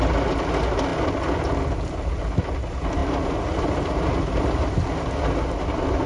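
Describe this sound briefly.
Heavy thunderstorm rain: a steady downpour with low rumbling underneath that swells in places.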